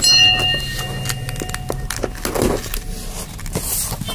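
Cardboard parcel being cut and pried open with a snap-off utility knife: scattered clicks and knocks of the blade and box, the loudest about two and a half seconds in, then a rustle of cardboard flaps near the end.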